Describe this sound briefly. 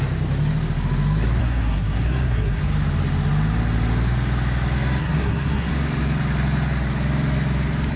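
Off-road 4x4 vehicle driving with its engine running steadily, the engine note rising and falling as the throttle changes.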